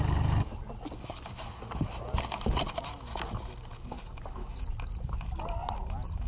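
Mercury outboard motor idling with its top cowling off, cut off abruptly about half a second in. After that, quiet on-the-water ambience with a few soft knocks and two pairs of short, high beeps near the end.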